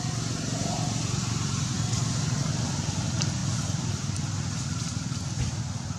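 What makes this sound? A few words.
vehicle engine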